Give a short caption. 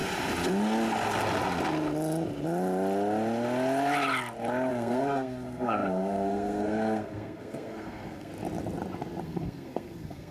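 BMW E36 engine revving hard, its pitch climbing and dropping again and again as the car is thrown through a tyre-marked course, with tyres squealing as it slides.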